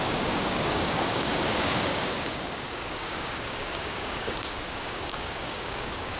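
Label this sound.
footsteps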